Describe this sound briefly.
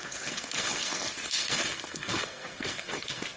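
Crushed-stone gravel crunching and shifting under boots as a person gets up from kneeling and steps about.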